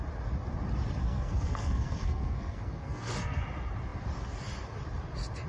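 Wind buffeting the phone's microphone as a steady low rumble, with a few faint brief splashes of water as a bass is lifted from the water beside the boat.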